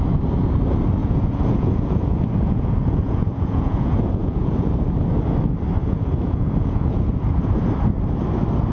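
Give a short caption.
Steady wind rush over the camera microphone on a moving motorcycle, with the bike's engine running underneath.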